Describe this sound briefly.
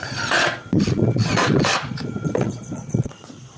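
Cordless drill-driver driving screws into a wooden table frame.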